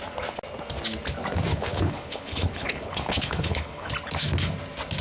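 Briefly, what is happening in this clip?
Maltese puppies scuffling and play-fighting on a wooden floor.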